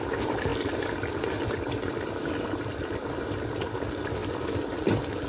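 Water being poured into a steel pot of simmering chicken and potato curry: a steady splashing pour into the bubbling liquid. A short knock about four and a half seconds in.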